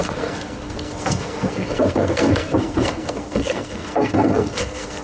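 A screwdriver scraping and clicking inside a ribbed marine-toilet waste hose, with rustling handling, as a blockage of packed toilet waste and tissue is dug out. The scrapes come in short clusters, the louder ones about two seconds in and again just after four seconds.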